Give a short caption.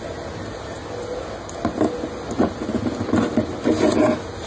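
Hands handling a plastic action figure on a wooden tabletop: scattered light taps and clicks as it is gripped, adjusted and set down.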